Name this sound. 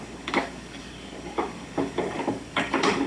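parts handling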